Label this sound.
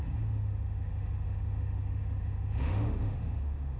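truck engine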